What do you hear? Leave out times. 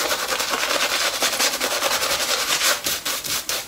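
Shaving brush working lather over a stubbled face.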